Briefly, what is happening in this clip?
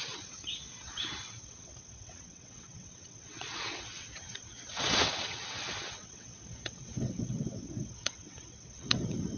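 A small wood cooking fire crackling quietly.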